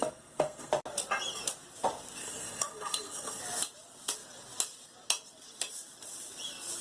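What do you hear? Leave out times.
Butcher's cleaver chopping a piece of beef on a counter.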